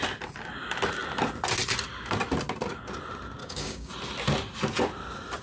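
Stiff clear plastic blister packaging crackling and clicking as it is handled and pulled apart, in irregular sharp clicks, the loudest about four and a half seconds in.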